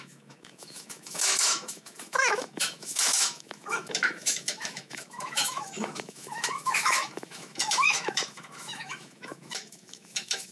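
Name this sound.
impact driver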